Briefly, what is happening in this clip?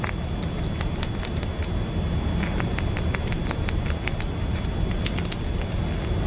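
A squirrel chewing a piece of fruit held in its paws, making quick wet crunching clicks that come in runs.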